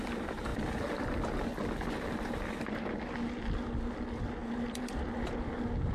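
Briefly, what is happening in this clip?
Mountain bike ridden over a rocky trail: tyres rolling and rattling over rock with a steady run of small clicks and knocks, and wind rumbling on the microphone in gusts.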